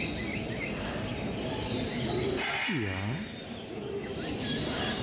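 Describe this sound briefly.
Caged budgerigars and cockatiels chirping and calling.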